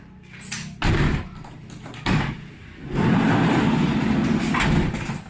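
A van's sliding side door being opened, with a loud thud about a second in, then a stretch of scuffling and knocking as people climb out through the doorway.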